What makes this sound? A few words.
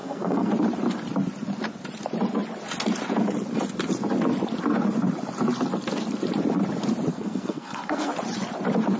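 paddle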